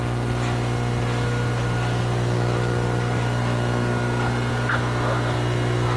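Steady low electrical hum with a stack of overtones, with a couple of faint clicks in the second half.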